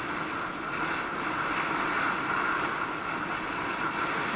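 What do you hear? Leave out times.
Steady riding noise from a bike rolling along an asphalt path: tyre hum and air rushing past the bike-mounted camera.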